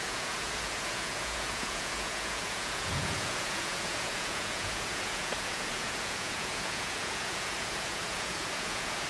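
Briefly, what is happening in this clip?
Steady rush of flowing river water.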